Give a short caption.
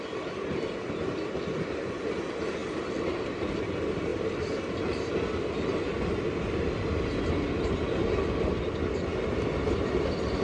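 Indian Railways passenger coaches rolling past at low speed as the train departs, wheels clattering over the rail joints in a steady rumble that slowly grows louder.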